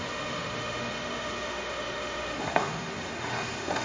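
Onion-tomato masala frying gently in a nonstick pan, a low steady sizzle. A light knock about three seconds in, and spatula stirring scrapes the pan near the end.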